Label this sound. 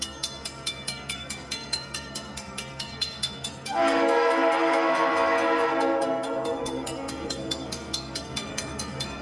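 railroad crossing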